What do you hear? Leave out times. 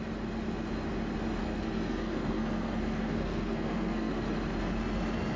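V/Line N class diesel locomotive N455, with an EMD 12-645 engine, pulling out and growing steadily louder as it draws near.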